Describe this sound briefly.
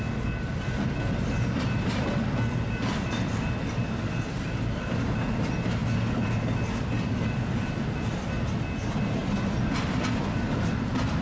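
Long Norfolk Southern intermodal freight train rolling past: a steady rumble of car wheels with scattered clicks over the rail joints, and a thin steady high whine running through it.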